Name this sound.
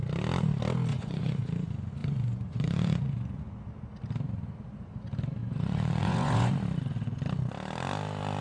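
minibike engine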